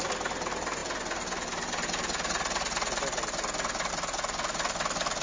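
Tractor diesel engine running steadily at idle, with an even, rapid knocking beat.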